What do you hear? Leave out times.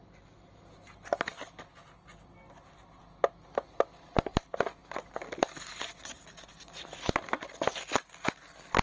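Hot Wheels blister pack being torn open by hand: cardboard backing card ripping and plastic blister crinkling.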